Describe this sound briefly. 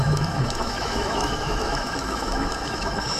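Scuba diver's regulator breathing underwater.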